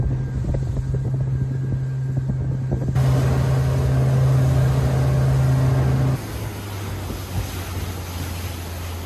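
Small fishing boat's engine running steadily underway, a loud low hum that drops to a lower pitch about six and a half seconds in. A rushing hiss of wind and water sits over it from about three seconds in.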